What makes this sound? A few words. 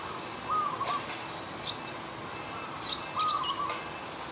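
bird, monkey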